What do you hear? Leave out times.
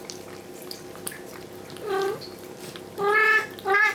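Adult Bengal mother cat meowing loudly and insistently, in short calls.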